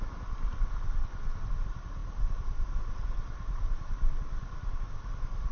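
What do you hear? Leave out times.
Steady low rumble of a fast river current rushing over rocks, with the level flickering up and down.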